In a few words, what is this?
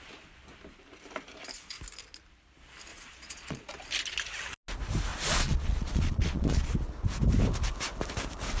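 car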